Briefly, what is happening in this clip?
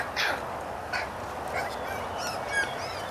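Kooikerhondje puppies yipping and whimpering.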